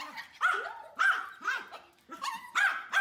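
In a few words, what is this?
dog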